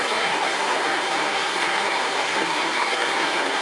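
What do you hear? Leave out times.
Countertop blender motor running steadily under the load of a thick frozen-banana mixture, a continuous even whir with no break.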